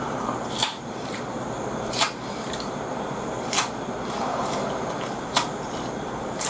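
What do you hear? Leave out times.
Close-up eating sounds.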